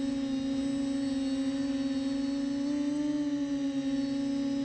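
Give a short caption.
TBS Discovery Pro quadcopter's electric motors and propellers whining steadily, heard through the drone's onboard camera.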